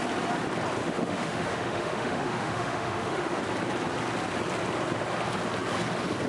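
A boat engine drones steadily under wind buffeting the microphone and the wash of choppy harbour water.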